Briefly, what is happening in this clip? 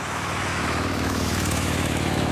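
Diesel locomotives of a long grain train working, a steady low engine drone with a hissy rumble.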